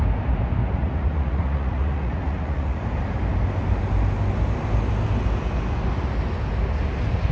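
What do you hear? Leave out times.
Jet engines of a British Airways four-engined airliner rolling out after touchdown, heard from a distance as a steady low rumble.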